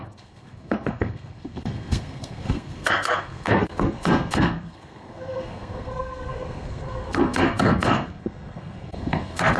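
Wood chisel cutting a carved design into a solid wooden tabletop: irregular sharp knocks and short scraping cuts, several coming in quick clusters.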